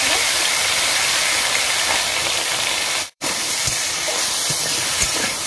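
Sliced elephant apple frying in hot oil in an iron kadai: loud, steady sizzling, with the hiss cutting out for a moment about three and a half seconds in. In the later part a metal spatula stirring the pieces clicks and scrapes against the pan.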